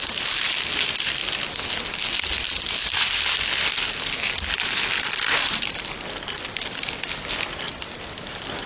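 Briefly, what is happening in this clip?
A clear plastic sleeve crinkling and crackling as it is worked off a potted orchid by hand.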